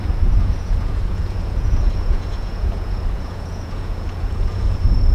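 Crickets trilling steadily at a high pitch, over a louder, uneven low rumble.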